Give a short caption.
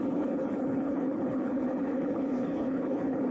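Steady cabin noise of an Airbus A380 in cruise, heard from a window seat: an even, unchanging drone of engines and airflow with a low hum running through it.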